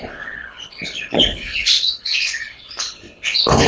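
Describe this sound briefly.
A flock of caged Java sparrows chirping, with many short high chirps overlapping throughout. Several knocks break in.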